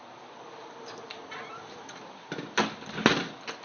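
Two sharp knocks about half a second apart in the second half, with a few fainter clicks around them, over low room tone.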